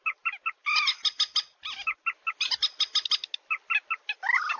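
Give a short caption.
Purple swamphens calling.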